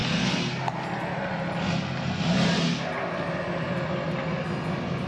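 Ford Super Duty pickup truck's engine running as the truck backs up slowly, swelling louder twice, about half a second in and around two and a half seconds in.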